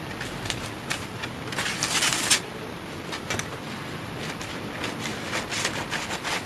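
Scissors snipping through stiff chart paper, with scattered short crisp clicks and rustles of the paper, and a louder brushing swish of paper about one and a half seconds in.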